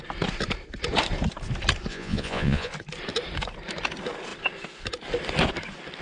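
Footsteps crunching on loose rock scree, with trekking pole tips clicking against the stones in an irregular run of short strikes.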